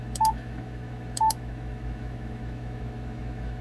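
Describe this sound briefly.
Yaesu FTDX10 transceiver's touchscreen keypad giving five short beeps at one mid pitch, each with a light tap, at uneven spacing as a frequency is keyed in digit by digit, over a faint steady hum.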